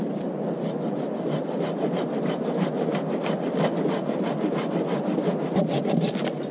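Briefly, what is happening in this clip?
Wooden knocks and rubbing as split firewood logs are handled and stacked.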